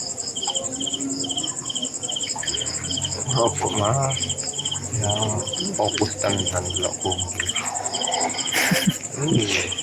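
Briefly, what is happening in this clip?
Night insects.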